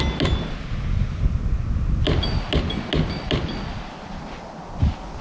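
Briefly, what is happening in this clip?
Glock 44 .22LR pistol firing six shots.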